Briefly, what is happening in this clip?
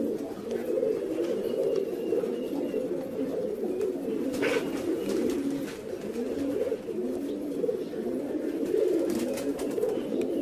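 Many domestic fancy pigeons cooing at once, a continuous, overlapping chorus of low coos. A few sharp clicks cut through it now and then.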